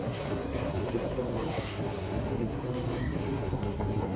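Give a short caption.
Double-stack intermodal container train rolling past: a steady rumble of steel wheels on rail, with scattered clicks of wheels over rail joints and intermittent high wheel squeal.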